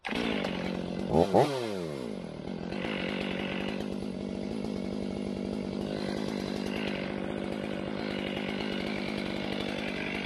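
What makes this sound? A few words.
chainsaw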